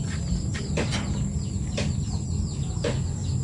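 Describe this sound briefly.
Birds, likely poultry, calling now and then in the background, over soft rustling and clicking as hands part rabbit fur and dry leaves in a nest box.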